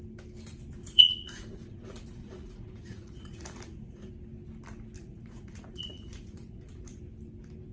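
A girl's hiccups: a sharp, squeaky "hic" about a second in and a fainter one a few seconds later, over faint clicks of chewing and snack-bag handling and a steady low hum.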